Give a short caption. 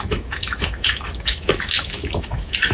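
A person chewing and biting mouthfuls of rice and dal mixed with crispy shredded potato fry, with many small crunches and wet mouth clicks. Fingers mixing the food on a steel plate add a few louder squelching swells.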